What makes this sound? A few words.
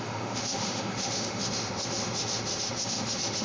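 pen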